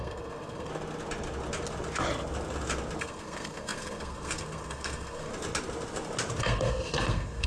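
Pot of soup cooking on the stove: light, irregular clicks and ticks over a low steady hum, with a cluster of louder clicks about three-quarters of the way through.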